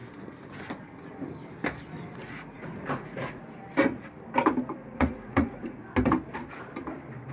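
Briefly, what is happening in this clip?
Raw beef chunks being put by hand from a steel tray into an aluminium cooking pot.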